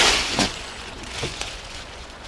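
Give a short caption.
Handling noises: a few short clicks and knocks.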